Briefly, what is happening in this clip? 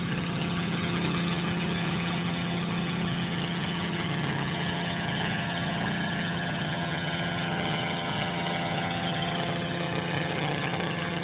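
Vintage farm tractor's engine running steadily under load as it pulls a weight-transfer sled.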